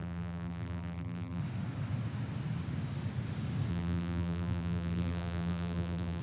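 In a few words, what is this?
jet airliner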